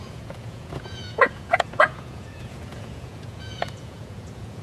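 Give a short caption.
Wild turkey toms gobbling: a few faint calls.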